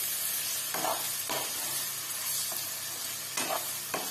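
Shredded chicken and chopped vegetables sizzling softly in oil in a wok while a spatula stirs them, with a few short scrapes and taps of the spatula against the pan.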